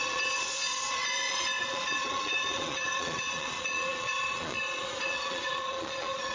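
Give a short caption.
Norfolk and Western M-class 4-8-0 steam locomotive No. 475 hissing steam steadily as it rolls slowly past, with several steady ringing tones held over the hiss.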